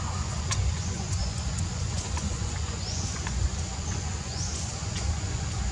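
Baby monkeys giving three short, high squeaks that rise in pitch, about a second and a half apart, over a low steady rumble and a few faint clicks.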